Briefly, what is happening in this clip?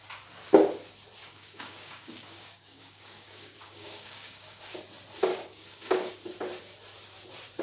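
Whiteboard eraser scrubbed back and forth across a whiteboard in a run of rubbing strokes.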